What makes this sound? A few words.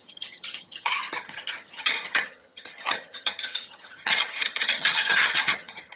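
kittens playing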